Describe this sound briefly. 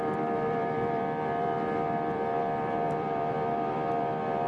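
Airbus A320's IAE V2500 turbofan engines at takeoff thrust during the takeoff roll, heard from inside the cabin: a loud, steady whine of several held tones over a low rumble.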